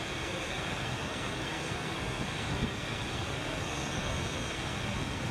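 Steady background rumble and hiss, like distant traffic or wind, with no distinct events.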